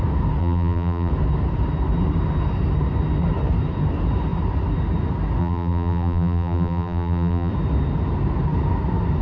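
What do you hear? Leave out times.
Interior running noise of a JR West 223 series 2000 electric train at speed, heard inside an intermediate motor car fitted with a Hitachi IGBT inverter: a steady rumble of wheels on rail with a constant faint whine.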